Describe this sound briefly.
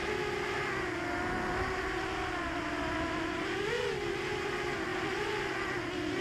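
Eachine Tyro 129 FPV racing quadcopter's brushless motors and propellers whining, the pitch wavering up and down with the throttle as it flies.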